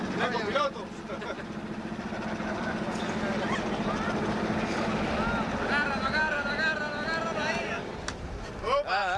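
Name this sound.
outboard motor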